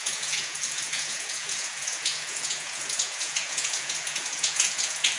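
Heavy rain heard from indoors: a faint, even hiss with irregular drop ticks. A few soft knocks near the end.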